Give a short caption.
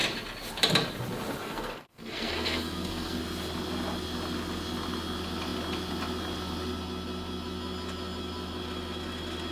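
Electric anchor winch motor running steadily with an even hum as it works the anchor rope.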